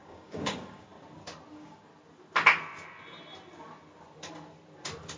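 Pliers and a spring hose clamp being worked onto a rubber hose inside a front-load washing machine: scattered clicks and knocks. The loudest is a sharp clack about two and a half seconds in, with a short metallic ring after it.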